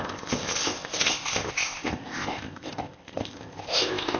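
Crisp, hollow panipuri (golgappa) shells crackling and crunching as they are cracked open with the fingers and bitten, a rapid irregular run of sharp crackles.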